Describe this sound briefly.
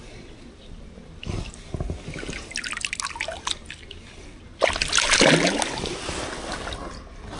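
Water trickling and sloshing in short, irregular bouts.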